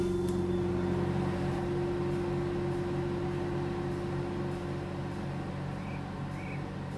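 Microwave oven running: a steady electrical hum with a held tone, slowly fading.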